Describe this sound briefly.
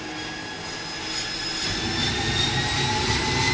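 Single-engine turboprop of a Cessna 208 Grand Caravan running as the plane taxis: a turbine whine that slowly rises in pitch over a throbbing propeller beat.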